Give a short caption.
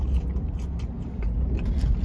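Soft chewing of a mouthful of french fries.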